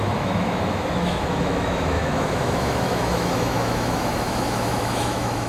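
Steady vehicle traffic noise: an even rumble with a low hum and no breaks, stopping abruptly near the end.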